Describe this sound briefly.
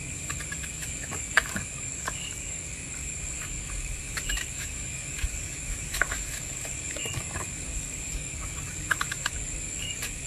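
Knife cutting peeled eggplant over a basin of water: scattered short clicks, knocks and drips, over a steady high-pitched drone of insects such as crickets.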